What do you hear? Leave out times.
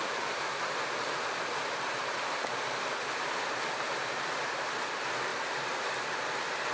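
Steady, loud noise of water.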